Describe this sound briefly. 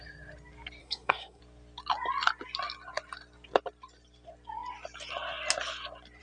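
Close-up eating sounds of a man eating rice and mutton curry by hand: chewing and lip smacks with many sharp clicks, and a couple of short wet shuffling stretches as fingers mix rice and curry on a banana leaf.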